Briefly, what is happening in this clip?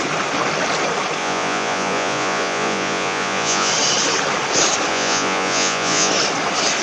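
Small shallow creek running over a riffle: a steady rush of flowing water.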